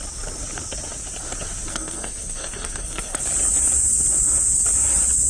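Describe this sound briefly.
Footsteps on a paved road under a steady high buzz of summer cicadas.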